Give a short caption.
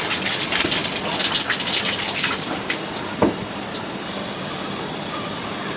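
Tap water running and splashing into a steel bowl of hilsa fish pieces being rinsed by hand, with small clinks of the bowl.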